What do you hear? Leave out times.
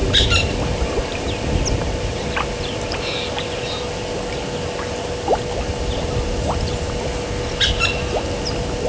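Open-air bush ambience: a low, uneven rumble, most likely wind on the microphone, under a faint steady tone.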